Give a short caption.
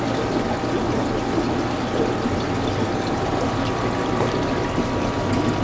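Aquarium filter and pump running steadily, with water bubbling and a constant hum.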